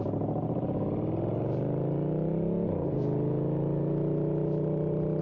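KTM Duke motorcycle engine pulling away under acceleration, its pitch rising. About two and a half seconds in it dips briefly at a gear change, then holds near steady.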